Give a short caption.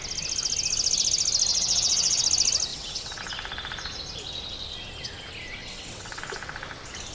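Several songbirds singing and calling.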